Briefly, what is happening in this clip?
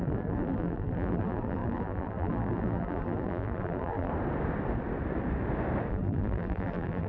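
Airflow rushing over an action camera's microphone during paragliding flight: a loud, steady low rumble of wind noise.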